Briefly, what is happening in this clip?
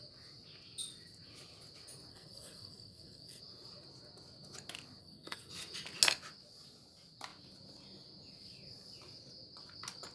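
Scattered sharp plastic clicks and knocks as a brush cutter's plastic engine shroud is handled and fitted over the engine.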